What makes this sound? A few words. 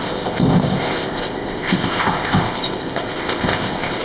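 plastic film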